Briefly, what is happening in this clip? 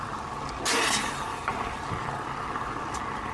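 Orange peel strips being stirred in a pot of simmering sugar syrup: a steady hiss under a few knocks and scrapes of the spoon against the pot.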